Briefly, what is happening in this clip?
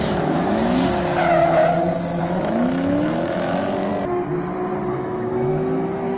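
Drift car engines revving up and down on throttle as the cars slide.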